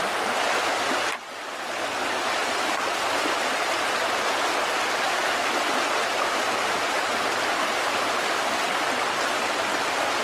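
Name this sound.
river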